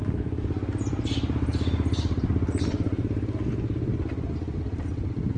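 An engine running steadily with a low, rapidly pulsing rumble. A few short high-pitched chirps sound over it between about one and three seconds in.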